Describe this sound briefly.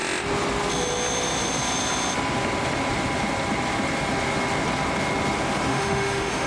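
Bay-Lynx Ultralite volumetric concrete mixer running as it pours concrete down its chute. The truck engine drives the mixer through the rear engine power take-off.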